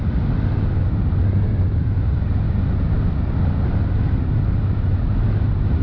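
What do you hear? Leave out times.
Motor launch under way at cruising speed: its engine drones steadily with a low hum, mixed with wind on the microphone and water rushing past the hull.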